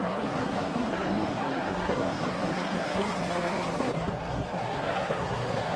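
Helicopter flying low overhead, its engine and rotor making a steady drone. A steady hum in the drone fades about three and a half seconds in.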